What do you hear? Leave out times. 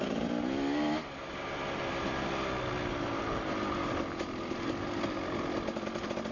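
Husqvarna 300 two-stroke enduro motorcycle running on a trail.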